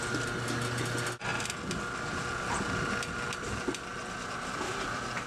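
Electric boat-lift motor running with a steady whine, while the lift's cables and frame creak and click.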